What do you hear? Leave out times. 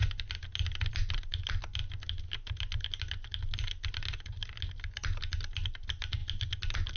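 Fast, steady typing on a 60% mechanical keyboard built with lubed NovelKeys Cream linear switches on a zebrawood plate in a Mekanisk Fjell case, with GMK keycaps.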